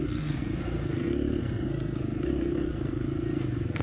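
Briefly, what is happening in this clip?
Off-road racing motorcycle engine running hard under constant throttle changes, its revs rising and falling again and again, with scattered knocks and clatter.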